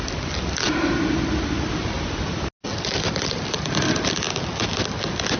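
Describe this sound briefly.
Dried green tea peel-off mask crackling and tearing in quick, irregular clicks as it is pulled away from the skin of the nose.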